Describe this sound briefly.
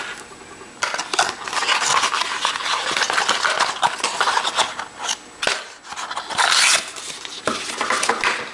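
Paper and packaging being handled: irregular rustling and crinkling with sharp clicks as a folded instruction sheet is taken from a small cardboard box and opened out.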